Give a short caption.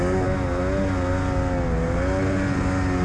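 Snowmobile engine under throttle, ploughing through deep powder.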